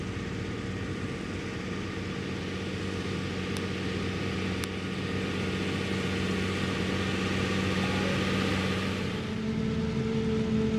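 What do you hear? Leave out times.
Diesel engines of a self-propelled forage harvester and a Case tractor working in a maize field: a steady hum that slowly grows louder.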